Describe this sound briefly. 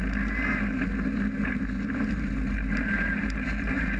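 Honda S2000's 2.4-litre 16-valve four-cylinder engine running hard under racing load, heard inside the stripped, roll-caged cabin. Its pitch rises and falls as the driver works the throttle.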